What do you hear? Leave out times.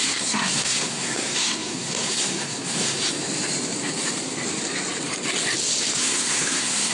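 Shetland sheepdogs running through tall meadow grass: repeated swishing rustles of grass.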